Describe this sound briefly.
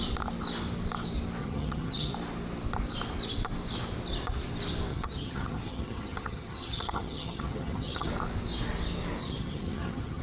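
Dogs barking and yelping during play.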